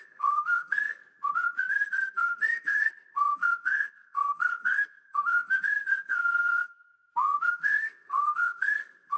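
A whistled tune of short rising phrases, a few quick notes each, repeating about once a second, with one longer held note a little past the middle.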